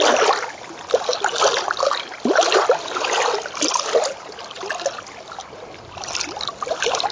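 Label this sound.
lake waves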